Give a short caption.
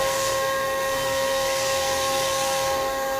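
Steady machinery hum made of several held tones.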